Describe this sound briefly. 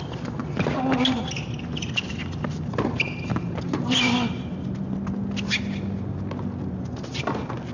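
A tennis rally on a hard court: a string of sharp racket strikes and ball bounces, with the players' footsteps on the court between them.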